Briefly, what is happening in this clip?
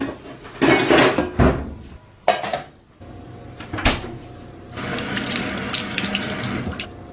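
Kitchen clatter of pans and dishes being handled, with several sharp knocks.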